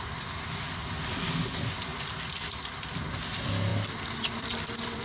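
Water from a kitchen-sink faucet running over a head of hair into the sink, with the wet squelch of hands scrubbing shampoo-lathered hair.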